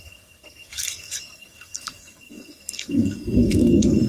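Close-miked mouth sounds of a person chewing a handful of rice and leafy greens, with a few sharp wet clicks and smacks. About three seconds in, a loud low rumble sets in and stays. A faint steady high tone runs underneath.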